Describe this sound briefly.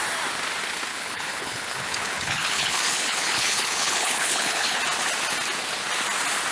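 Steady hiss of skis sliding over snow while being towed uphill on a drag lift.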